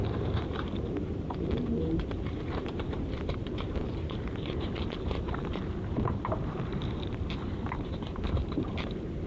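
Crackling and rustling of a nylon net and a plastic sheet as gloved hands work a lobster out of the net: many small irregular clicks over a low steady rumble.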